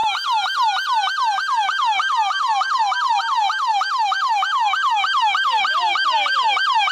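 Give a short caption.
Police vehicle siren sounding continuously.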